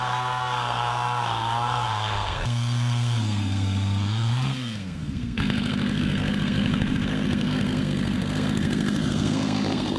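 Small two-stroke engine running at high revs. Its pitch drops in steps during the first few seconds, sags and climbs back as if taking load, then settles into a rougher, steady run for the second half.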